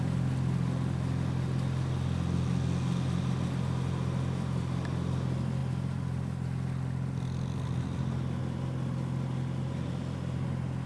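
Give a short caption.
Engine of a two-wheel tractor on cage wheels running steadily as it drags a levelling board through a flooded rice paddy.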